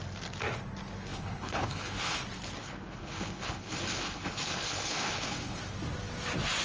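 Two sharp knocks about a second apart, then the crisp rustle of a soft-silk saree with a zari border being unfolded and spread out on a table by hand, swelling in a few swishes with the loudest near the end.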